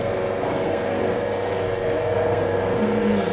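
Electrical heat-treatment apparatus humming steadily, a machine drone of several even tones.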